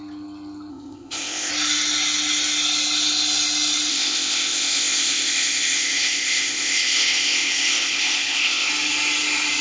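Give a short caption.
Kitchen knife blade ground against the coarse grinding wheel of a Tormek sharpener, grinding the bevels and setting the edge apex.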